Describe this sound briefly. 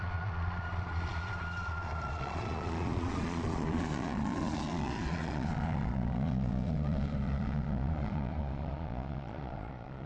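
Boeing 737 MAX 8-200's CFM LEAP-1B jet engines at takeoff power as the airliner rolls, lifts off and climbs away.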